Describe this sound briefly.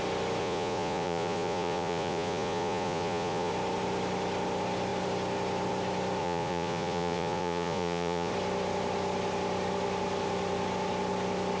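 Plastic-recycling washing-line machinery running: an inclined screw conveyor lifting wet plastic flakes, with its electric drive motor and the plant around it. It makes a loud, steady hum with several held tones over a noisy rush.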